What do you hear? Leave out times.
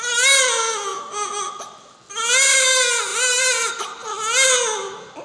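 Newborn baby crying in three long bouts, each wail wavering up and down in pitch.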